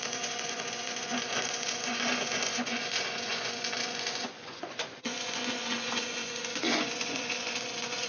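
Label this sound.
welder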